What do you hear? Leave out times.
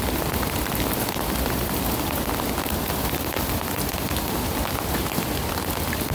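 Steady rain falling, with many sharp individual raindrop ticks scattered through it.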